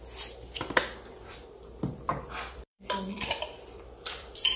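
Hands working seasoning into raw chicken drumsticks in a glass bowl: soft handling noises with a few light clicks and knocks. The sound cuts out for a moment about three seconds in.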